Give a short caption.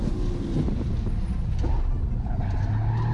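Toyota GR Yaris's turbocharged 1.6-litre three-cylinder engine heard from inside the cabin, driven hard: the engine note rises and drops back several times as the car accelerates, shifts and slows.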